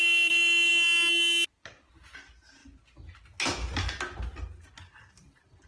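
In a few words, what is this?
car horn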